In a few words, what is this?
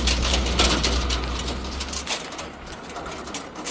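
engine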